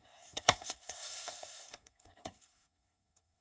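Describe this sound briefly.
A sheet of double-sided scrapbook paper rustling and sliding as it is handled and lined up on a paper trimmer, with scattered sharp clicks and taps.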